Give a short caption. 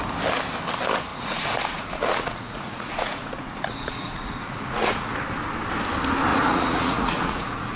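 Scattered light rustles and clicks of a harnessed cat moving about on a tent's groundsheet and fabric, over a faint steady outdoor background.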